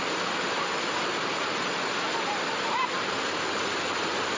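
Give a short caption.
Heavy truck engine labouring at low speed, its note wavering and slowly sinking, over the rush of a fast river.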